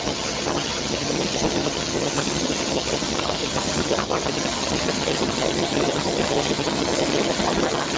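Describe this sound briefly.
Bhairavakona waterfall, swollen by heavy rains, crashing into its plunge pool: a loud, steady rush of falling water.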